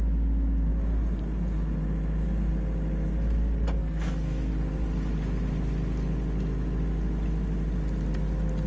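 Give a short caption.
Diesel engine of a New Holland Kobelco E50.2 mini excavator running steadily while digging, its pitch shifting slightly now and then. A few sharp knocks are scattered through.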